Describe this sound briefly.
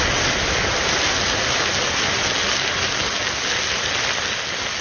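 Burning Oster toaster giving a steady loud hiss with scattered sharp crackles.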